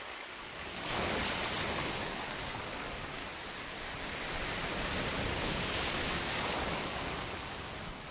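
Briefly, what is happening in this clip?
Sea surf breaking and washing in, in several slow surges of rushing noise, with some wind on the microphone.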